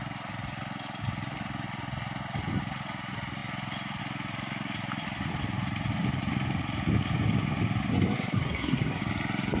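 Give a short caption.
Walk-behind power tiller's engine running under load as it puddles a flooded paddy field, getting steadily louder as the machine comes close.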